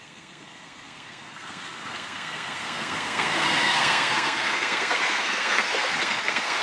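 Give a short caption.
CC 206 diesel-electric locomotive and its Taksaka passenger coaches passing at speed.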